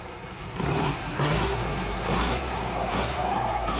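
New Holland 7740 tractor's turbocharged diesel engine revving, loud. It jumps up about a second in and then surges repeatedly as the throttle is blipped.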